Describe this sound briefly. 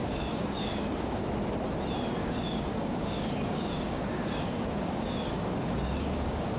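Outdoor nature ambience: a steady high-pitched insect drone with many short bird chirps scattered throughout, over an even background rush.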